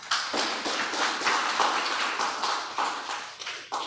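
Audience applauding, starting about a third of a second in and tapering off near the end.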